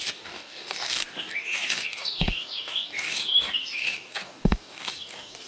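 Birds chirping and twittering in short, quick calls, mixed with brief crackling clicks and two soft low thumps.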